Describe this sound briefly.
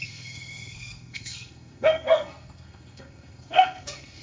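Dogs squabbling over a food bowl: a few short, sharp barks and yelps.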